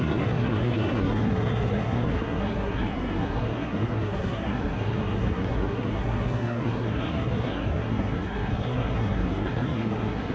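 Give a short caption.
Steady outdoor city ambience: a broad hum of distant traffic.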